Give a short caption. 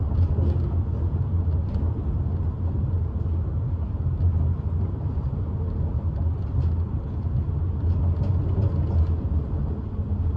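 Osaka Metro New Tram, a rubber-tyred automated guideway train, running at speed along its guideway, heard from inside the car: a steady low rumble with a faint steady hum over it.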